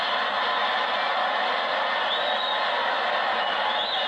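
Large theatre audience laughing and applauding steadily, with a short whistle a little past halfway through.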